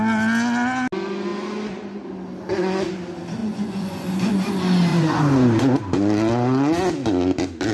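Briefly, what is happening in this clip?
Rally car engines revving hard through tight corners, the pitch swooping up and down with throttle blips and gear changes.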